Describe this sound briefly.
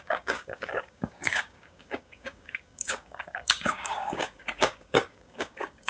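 Close-miked eating sounds of a meal of spicy cold noodles and green onion kimchi: crisp crunching bites and chewing in quick, irregular clicks.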